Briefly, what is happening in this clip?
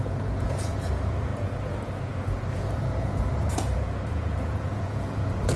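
Stock boiling steadily in a stainless steel saucepan over a gas burner, with a few light clicks of a metal ladle against the pot.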